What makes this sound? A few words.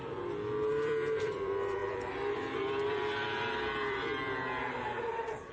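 calf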